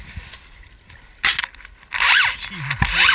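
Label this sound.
water splashing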